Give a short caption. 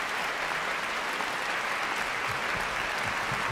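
Concert-hall audience applauding, a steady, dense clapping that keeps an even level.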